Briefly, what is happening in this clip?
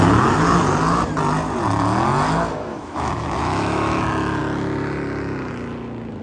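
Two drag-racing cars idling at the starting line.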